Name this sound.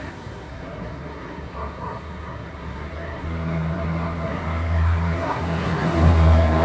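vehicle engine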